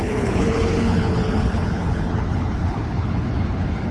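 Steady low rumble and hiss of idling vehicle engines and street traffic on wet pavement, with a faint held tone through the first two seconds.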